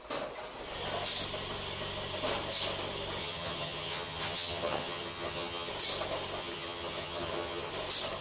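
Pneumatic can palletiser cycling: short, sharp bursts of exhausting air from its valves and cylinders about every one and a half seconds, four in all, over a steady motor hum that comes on about a second in.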